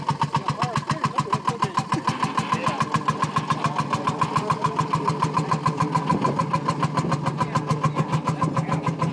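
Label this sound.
tractor engine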